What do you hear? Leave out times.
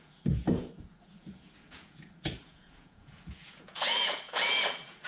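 Cordless drill with a step drill bit.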